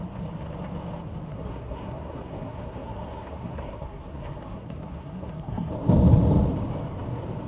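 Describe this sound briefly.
Thunderstorm: a steady low rumble of wind and rain.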